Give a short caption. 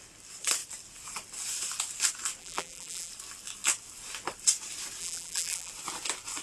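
Plastic bubble-wrap packaging crinkling and tearing as it is pulled open by hand, with irregular sharp crackles.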